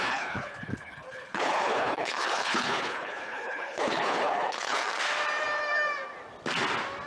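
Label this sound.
firework cake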